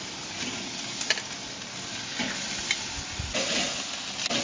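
Meat and halloumi sizzling on a hot barbecue grill, a steady frying hiss with a few light clicks; the sizzle swells briefly near the end.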